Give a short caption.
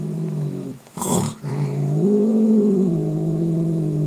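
Angry cat growling.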